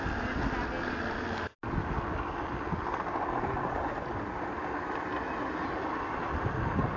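Steel wheels of a pushed rail trolley rolling along the railway track: a steady, noisy rumble and rattle, broken by a brief moment of silence a little after a second in.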